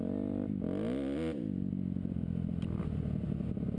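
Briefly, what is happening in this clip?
Dirt bike engine running under way, its pitch rising and falling with the throttle.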